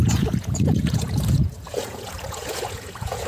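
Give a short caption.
Water sloshing and splashing around legs wading through a shallow river, in uneven low splashes.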